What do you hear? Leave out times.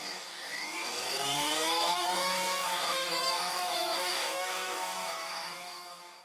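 Buzz of a small motor, the sound of a drone flying.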